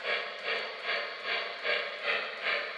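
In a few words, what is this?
model steam locomotive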